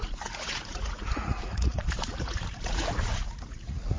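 A small striped bass splashing irregularly at the water's surface right beside a kayak as it is brought in on the line, over a low rumble of wind on the microphone.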